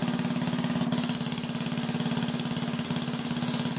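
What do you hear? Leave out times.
8 hp Briggs & Stratton single-cylinder engine running steadily.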